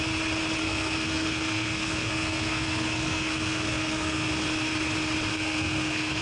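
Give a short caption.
Suzuki Katana motorcycle engine with a Super Combat aftermarket muffler running at a steady cruise under constant wind rush.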